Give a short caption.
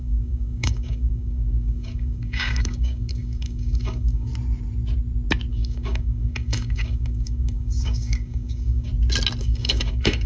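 Small plastic and metal parts of an Advanced Bionics Neptune cochlear implant processor being handled and taken apart: scattered light clicks and short rustles.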